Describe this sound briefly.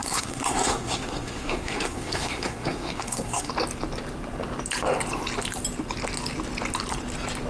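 A person chewing a mouthful of spicy black bean instant noodles (jjajangmyeon) close to the microphone, with irregular wet smacking clicks from the mouth.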